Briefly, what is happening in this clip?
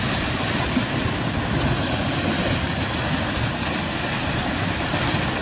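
Muddy flash floodwater rushing across a valley floor.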